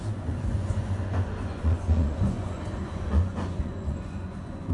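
Edinburgh tram (CAF Urbos 3) running on street track, heard from inside the passenger saloon: a steady low rumble from the wheels and running gear, with irregular knocks and faint clacks over the rail joints.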